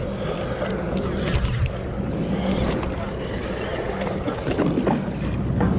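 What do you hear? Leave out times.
Steady low drone of a sportfishing boat's engine, with wind and water noise. A few sharp clicks and knocks sound close to the microphone.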